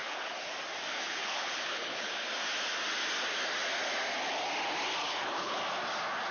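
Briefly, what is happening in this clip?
Rolls-Royce Nimbus helicopter gas-turbine engine powering a classic Mini, running loud and steady with an even jet-like rush as the car drives off down the drag strip.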